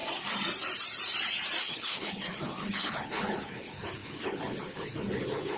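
High-pressure washer jet hissing and spattering on a motorcycle, surging louder a few times as the spray sweeps over the bike and growing fainter near the end.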